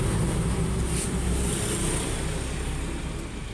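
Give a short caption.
A motor vehicle passing by.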